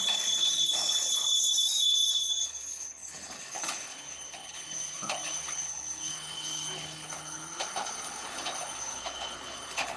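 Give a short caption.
Peterbilt 348 natural-gas rear-loader garbage truck running.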